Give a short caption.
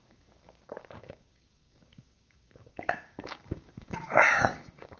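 A man drinking from a glass mug: gulps and small mouth clicks.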